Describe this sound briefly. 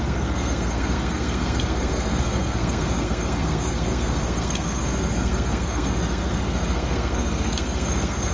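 Car engine idling steadily, heard from inside the car as a low, even rumble, with a few faint clicks.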